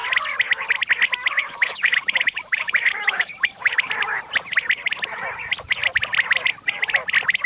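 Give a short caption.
Recorded common quail calls, a dense, continuous run of rapid chattering notes, of the kind played as a lure for quail hunting.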